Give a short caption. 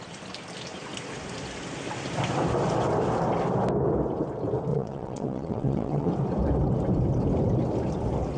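Rain falling on a paved yard, splashing into puddles, with several long low rumbles that swell and fade.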